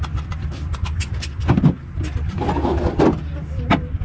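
Dishes and utensils clinking and knocking at a kitchen sink as they are washed, a string of sharp clatters with the loudest a little after three seconds in, over a low steady hum.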